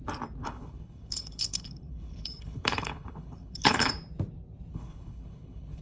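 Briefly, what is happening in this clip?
Small sheet-metal jumper-cable clamp pieces clinking and jingling together as they are picked up and handled, in several short clusters of light metallic clicks.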